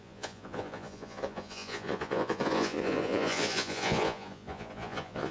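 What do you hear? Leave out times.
Cardboard and plastic packaging of a Pokémon card collection box being handled and torn open.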